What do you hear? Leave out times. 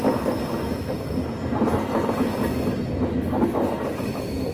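An Intercity train hauled by a DB Class 146 electric locomotive with double-deck coaches passes loudly over the level crossing. Its wheels clatter over the rails with a high, steady squeal.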